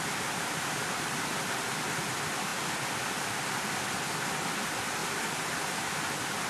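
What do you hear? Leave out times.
Steady, unchanging hiss of background noise with no distinct sounds in it.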